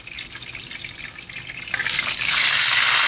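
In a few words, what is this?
frying fish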